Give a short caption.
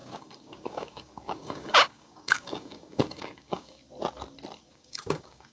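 A man biting and chewing crispy pata (deep-fried pork leg) and boiled egg close to a lapel microphone: crunches and mouth smacks with many sharp clicks.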